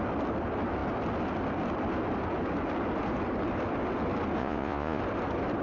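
Loud, steady rushing noise from battle footage, with no distinct shots or blasts and no change in level throughout.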